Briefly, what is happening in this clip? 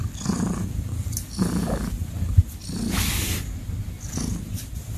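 Ginger domestic cat purring softly while being stroked.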